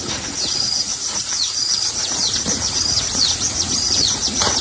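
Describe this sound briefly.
Insects trilling.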